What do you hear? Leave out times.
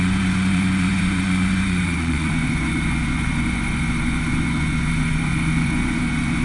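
Ultralight trike's engine and two-blade pusher propeller running steadily in flight, with wind noise over the microphone.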